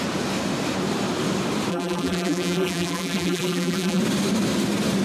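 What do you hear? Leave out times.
Loaded grain hopper cars of a freight train rolling past: a steady rumble of steel wheels on rail.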